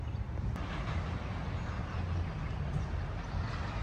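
Steady outdoor background noise: a low rumble under a faint hiss, with no distinct events.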